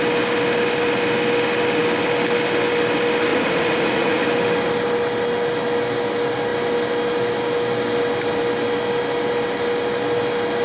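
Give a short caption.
Stationary British Rail Class 92 electric locomotive standing with its on-board equipment running: a steady mechanical whir with a constant mid-pitched whine over a hiss, with no engine rumble.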